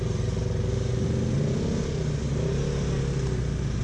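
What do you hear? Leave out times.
Honda ATV engine running as the quad is ridden along a trail, its pitch rising and falling with the throttle.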